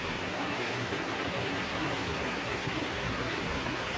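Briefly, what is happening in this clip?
Steady rush of shallow seawater washing over and around shoreline rocks, with a few small splashes standing out.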